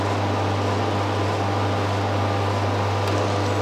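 Countertop soft-serve ice cream machine running with a steady electric hum while vanilla soft-serve is drawn into a cone.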